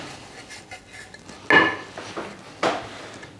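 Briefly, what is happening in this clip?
Wooden knocks and clacks from an all-wood cam-lock leg vise being worked by hand as its lever and chop are moved.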